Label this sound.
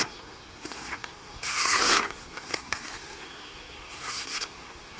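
knife cutting paper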